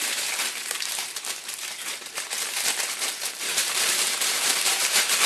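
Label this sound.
plastic bag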